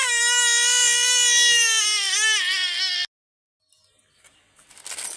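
A young child crying in one long, loud wail of about three seconds that cuts off abruptly.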